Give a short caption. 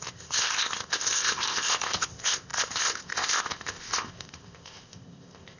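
A 2020 Topps Heritage High Number baseball card pack wrapper being torn open and crinkled by hand.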